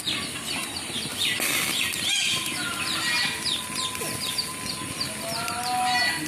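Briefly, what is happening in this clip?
Birds chirping in long runs of short, rapidly repeated high notes.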